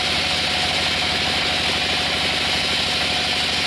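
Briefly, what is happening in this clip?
Band sawmill running steadily with an engine-like hum while its blade cuts through a log.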